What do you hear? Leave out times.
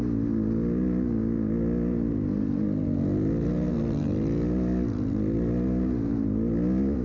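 Off-road vehicle engine revving up and down over and over.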